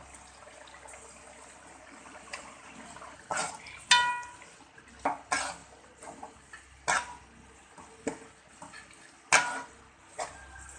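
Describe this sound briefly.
Perforated metal ladle stirring thick chicken gravy in a metal kadai, knocking and scraping against the pan in a dozen or so sharp clinks, one ringing out briefly.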